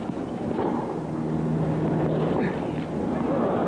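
A tennis rally in a stadium: a sharp pop of racket on ball about a third of a second in, over crowd noise with short scattered voices.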